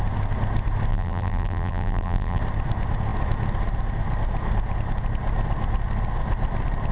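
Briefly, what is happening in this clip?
Single-engine light aircraft's piston engine and propeller running steadily at taxi power, heard from inside the cockpit as an even low drone.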